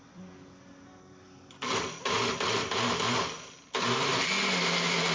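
Countertop blender pureeing toasted chilies and liquid for mole sauce. It is run in several short pulses about two seconds in, then switched on to run continuously, its motor rising and settling to a steady pitch.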